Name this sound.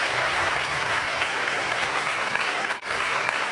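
audience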